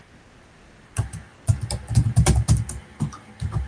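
Typing on a computer keyboard: after about a second of quiet, an irregular run of keystrokes.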